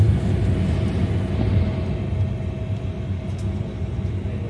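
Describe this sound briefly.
Airliner cabin noise heard from a window seat: a steady low rumble of jet engines and airflow with a faint steady tone.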